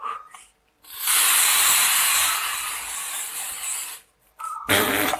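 Baygon insecticide aerosol can spraying: one continuous hiss of about three seconds, starting about a second in and growing fainter before it stops.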